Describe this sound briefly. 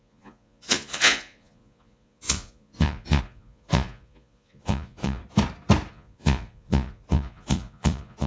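Handling noise of an iPad being fitted in a wooden frame and fixed to a wall: scattered clicks, taps and knocks.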